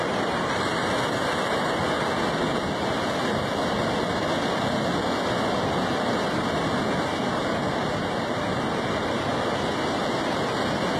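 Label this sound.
ocean waves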